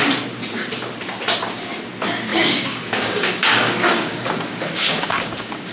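Footsteps and knocks of a metal folding chair being carried and set down on a hard floor. These are a handful of irregular sharp clunks, loudest about one and a half and three and a half seconds in.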